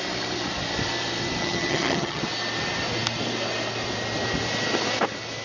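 Jet airliner engines running: a steady rush of noise with a high whine held on one pitch. The higher hiss drops away about five seconds in.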